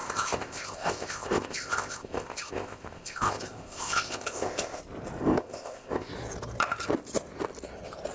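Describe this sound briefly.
Mouthfuls of crushed ice being bitten and chewed: many quick, irregular crunches, one after another.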